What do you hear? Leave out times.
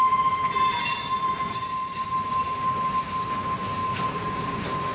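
Freight train cars rolling slowly past with steady high-pitched wheel squeal over the rumble of the wheels.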